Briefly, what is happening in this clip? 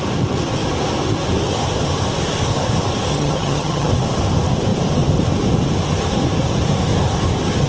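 Wind rushing over a handlebar-mounted camera's microphone, with the rumble of bicycle tyres on asphalt, growing louder as the bike coasts faster downhill.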